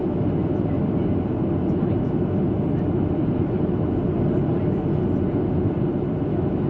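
Steady cabin noise inside a Boeing 737 airliner during its descent: the even, low-pitched noise of airflow and jet engines, unchanging throughout.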